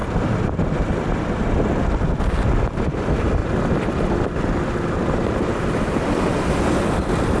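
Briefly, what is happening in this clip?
Honda scooter being ridden along a road at a steady, moderate speed: its small engine running under way, mixed with road noise.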